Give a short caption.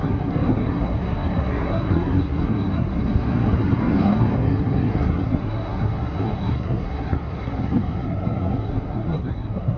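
C-17 Globemaster III's four Pratt & Whitney F117 turbofans at takeoff power through the takeoff roll and climb-out.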